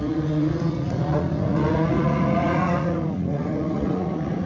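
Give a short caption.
Several stock car engines of up to 1800 cc racing on a dirt track: overlapping engine notes rise and fall as the cars accelerate and lift off through the turns.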